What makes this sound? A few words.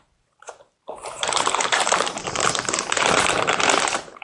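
plastic bag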